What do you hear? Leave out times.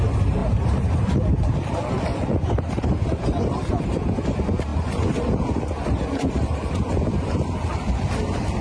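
Outboard-powered speedboat running under way, a steady engine and water noise, with wind buffeting the microphone.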